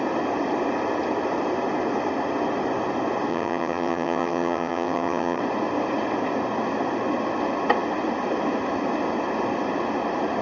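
Steady rushing city street noise, with one short sharp click about seven and a half seconds in.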